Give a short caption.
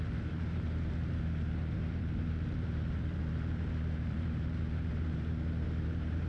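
Cessna 172's piston engine and propeller running steadily at climb power just after takeoff: a constant low hum of several steady tones with an even hiss above it.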